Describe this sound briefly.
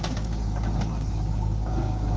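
Steady drone of diesel engines from an idling tractor and a JCB backhoe loader.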